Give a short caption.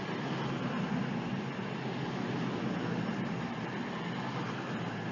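CrossCountry Voyager diesel multiple unit running alongside the platform.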